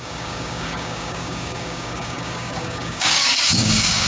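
1964 Chevelle's aluminum-headed 383 cubic-inch stroker V8 being started. A low steady hum runs for about three seconds, then a sudden loud burst of cranking comes in, and the engine catches about half a second later, near the end.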